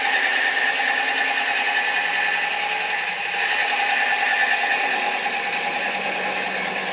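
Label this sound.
core drill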